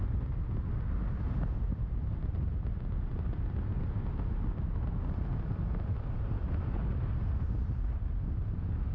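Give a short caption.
Steady wind roar buffeting the microphone of a motorcycle ridden at speed, with a low rumble underneath.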